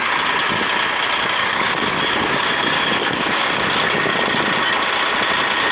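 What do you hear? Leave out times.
Diesel engine of a 1996 Freightliner FLD120 grain truck running steadily at idle.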